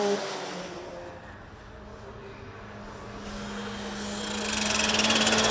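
Modified Daihatsu Copen L880K race car's engine at speed: the note drops in pitch as the car passes at the start, then a steady engine note grows louder as the car comes on hard towards the line, with a fast, harsh rasp over it near the end.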